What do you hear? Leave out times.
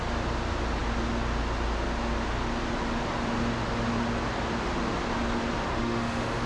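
Electric commuter train at a railway station platform, giving a steady hum with a constant low tone over a rumble.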